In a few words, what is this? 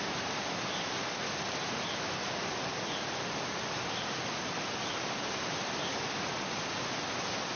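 hiss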